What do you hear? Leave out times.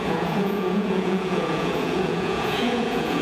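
Washington Metro subway train running into an underground station platform, a continuous loud rumble of wheels on rail.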